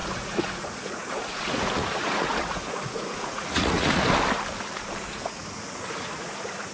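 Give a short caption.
Sea water washing and splashing in uneven swells, with wind rushing over the microphone.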